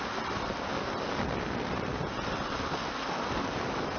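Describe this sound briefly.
Small drone's electric motors and propellers running in flight, a steady whirring rush mixed with air noise.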